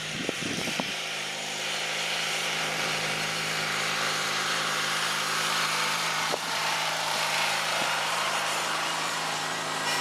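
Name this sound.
tractor engine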